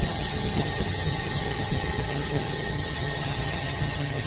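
Steam locomotive moving slowly, a steady hiss of steam with many small irregular knocks and clanks from its wheels and running gear.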